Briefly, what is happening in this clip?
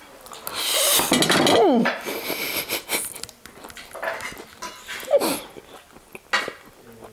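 Close-miked eating of spaghetti: a steel fork clicking and scraping on a ceramic plate as it twirls the noodles, with chewing between bites.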